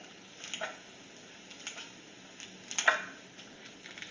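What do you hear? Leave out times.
Metal fork mashing ripe bananas in a glass bowl, clinking irregularly against the glass.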